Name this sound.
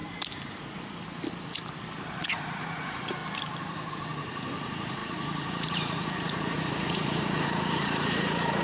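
vehicle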